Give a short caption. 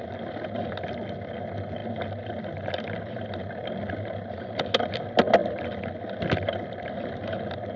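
Mountain bike rolling fast over a dirt forest trail, heard from a camera on the moving rider.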